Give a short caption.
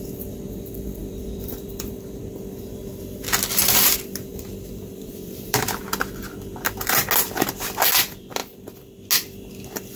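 Clear plastic lunch box being handled and its lid pressed down: a run of sharp clicks and crackles over a faint steady hum.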